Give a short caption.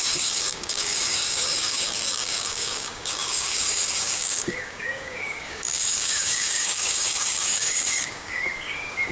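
Hardy fly reel's click-pawl ratchet rattling in long runs as line comes off or is wound onto the spool while a hooked brown trout is played.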